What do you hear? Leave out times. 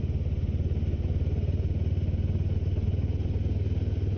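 A Honda CBR400R's parallel-twin engine running steadily under way while the motorcycle cruises, with a low, even drone.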